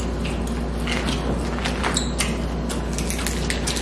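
Close-miked eating of snow crab and seafood boil: wet chewing with many short, sharp mouth clicks and squishes. Near the end the snow crab shell is handled.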